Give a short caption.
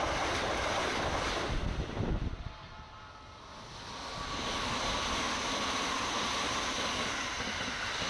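Keikyu electric commuter trains passing a level crossing at speed, wheels clattering over the rail joints.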